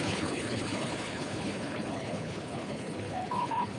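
Atlantic surf breaking and washing over rocks below a sea wall, a steady rush of waves. Near the end, a few short, high, whistle-like beeps at slightly different pitches sound over it.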